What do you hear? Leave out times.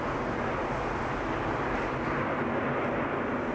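Boeing 747 jet engines running, a steady broad noise with no distinct tones.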